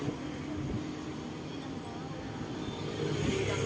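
Road traffic: a steady low rumble of passing vehicles.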